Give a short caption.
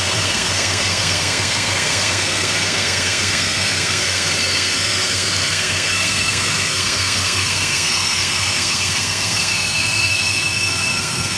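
Boeing 747-400's four Rolls-Royce RB211 turbofans running at taxi power as the jet rolls past.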